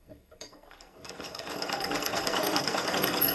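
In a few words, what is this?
sewing machine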